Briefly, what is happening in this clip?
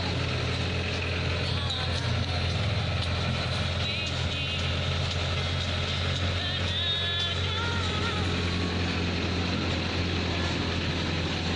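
Engine of an open-sided zoo road train running at a steady low hum as it carries passengers, with faint chatter from riders and visitors in the background.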